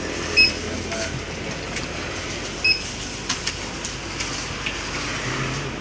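Barcode scanner at a checkout beeping twice, each a short high beep, about two seconds apart, as items are scanned, with light clicks of goods being handled over a steady low hum.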